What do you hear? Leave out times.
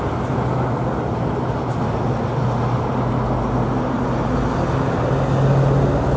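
A steady low motor hum over a rumbling background noise.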